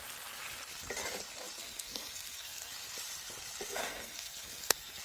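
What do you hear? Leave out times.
Steak sizzling in hot fat with thyme and garlic in a cast-iron skillet.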